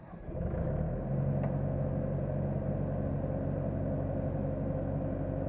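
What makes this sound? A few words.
skid steer engine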